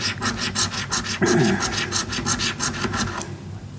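A coin scraping the silver coating off a paper scratchcard in quick, repeated strokes, several a second, stopping shortly before the end.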